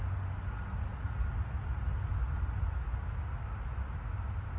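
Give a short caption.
Steady low outdoor rumble of distant city traffic.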